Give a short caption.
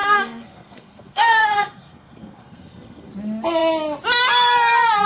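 Young goats (kids) bleating again and again, about ten calls in all, some overlapping.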